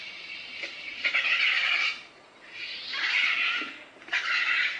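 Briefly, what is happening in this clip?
Recorded vulture calls played back from a small handheld sound player.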